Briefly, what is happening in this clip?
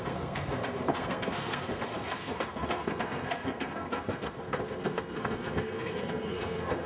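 Chinese steam locomotive drawing nearer.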